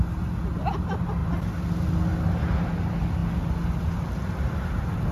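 Steady low outdoor rumble of background noise, with a faint voice about a second in.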